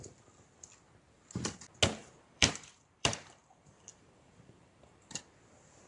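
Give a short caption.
Sharp wooden cracks and knocks.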